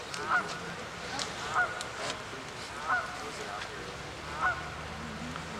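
An animal calling four times, one short call about every second and a half.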